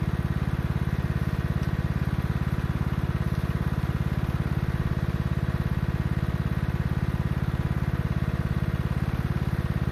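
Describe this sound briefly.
TroyBilt Bronco lawn tractor's 19 hp Kohler Courage engine idling steadily.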